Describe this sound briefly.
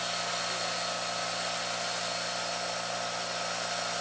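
Portable band sawmill running steadily: its engine and turning blade make an even machine drone with a constant whine.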